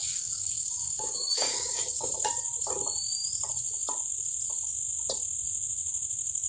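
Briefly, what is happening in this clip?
A continuous high-pitched insect drone, steady in pitch and level.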